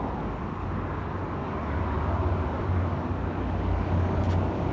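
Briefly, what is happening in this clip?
Road traffic.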